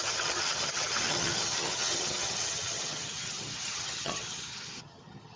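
Hot oil and fried masala paste in a pan sizzling as tamarind water is poured in and stirred with a wooden spatula. The sizzling cuts off abruptly near the end.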